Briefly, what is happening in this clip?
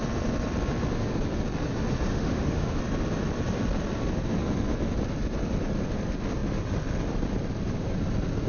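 BMW motorcycle engine running at highway speed under heavy wind rush on the microphone.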